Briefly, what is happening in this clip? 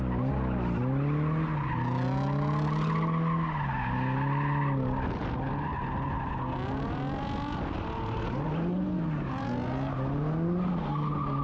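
Toyota GR86's flat-four engine revving up and down again and again, with steady tyre squeal as the car slides through a drift.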